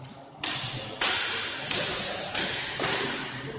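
Steel cut-and-thrust sword blades clashing in a fencing exchange: about six sharp strikes in quick succession, each ringing out briefly in a large hall.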